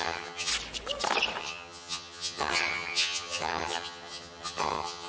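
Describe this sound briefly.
A tennis rally on a hard court.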